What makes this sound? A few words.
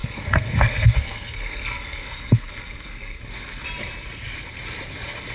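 water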